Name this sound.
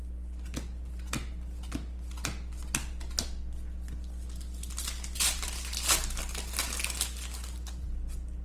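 card pack wrapper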